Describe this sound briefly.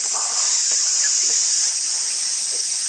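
A steady, high-pitched chorus of insects. A few soft rustles and one sharp tap come from handling gear on the boat.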